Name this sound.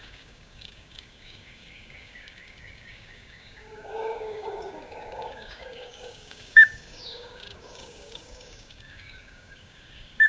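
howler monkey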